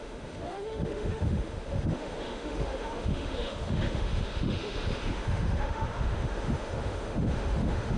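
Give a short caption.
Wind buffeting the microphone of a camera on a moving bicycle.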